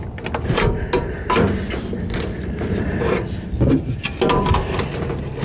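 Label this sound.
duct crimper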